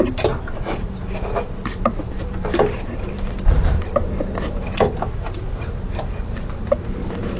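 Irregular small clicks and metal knocks from a hand tool working the nut on the alternator's main power-wire terminal, with a louder knock about three and a half seconds in, over a steady low buzzing hum.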